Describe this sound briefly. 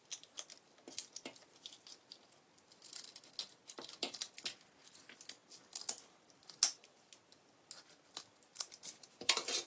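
Kitchen scissors snipping through the bellies of whole horse mackerel, with wet clicks as the fish are handled and gutted in a stainless steel sink.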